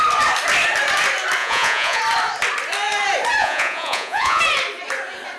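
A group of women clapping, with excited raised voices over the claps. The clapping and voices die down near the end.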